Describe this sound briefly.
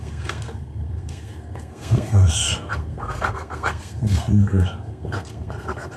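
A pen scratching on corrugated cardboard in short strokes as lines are drawn along a steel ruler.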